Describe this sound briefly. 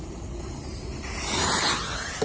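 Lit fuse of an 80 g quarter-stick salute hissing steadily as it burns down.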